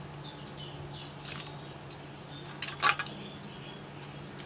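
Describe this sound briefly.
Scattered sharp clicks and knocks of plastic parts as a Miyako hand mixer's gear housing is worked apart by hand.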